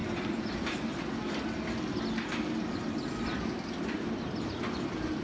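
Raptor, a B&M inverted steel roller coaster, its train running along the track with a steady rumble and a few scattered clicks.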